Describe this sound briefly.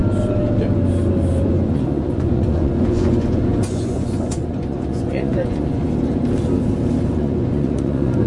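Cabin noise inside a regional express train under way: a steady rumble with a low hum of several steady tones.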